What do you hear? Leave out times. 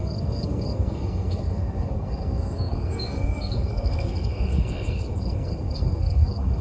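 Outdoor nature ambience: insects chirping in a steady pulsing rhythm throughout, with a few bird calls.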